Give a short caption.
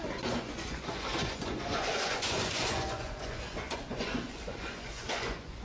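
Metal skewers clinking and a knife blade scraping roasted chicken off them onto a metal counter, in irregular clanks and scrapes.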